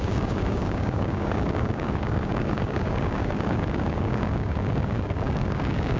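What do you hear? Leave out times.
Quadcopter camera drone's propellers and motors running steadily, a low hum recorded by the drone's own camera, with wind noise on the microphone.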